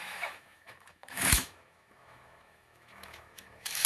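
Beyblade spinning top launched with a ripcord launcher about one and a half seconds in: a quick loud rasp of the ripcord being pulled as the top drops into the plastic stadium, then the top spinning quietly. A sharp click near the end.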